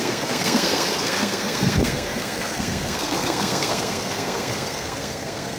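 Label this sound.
water waves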